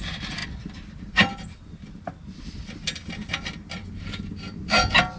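Quarter-inch steel plate being shifted inside a kamado grill with a metal hook: a sharp metal clank about a second in, light scraping, and a ringing clatter near the end, over a steady low rumble.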